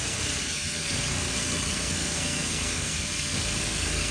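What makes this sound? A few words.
air tool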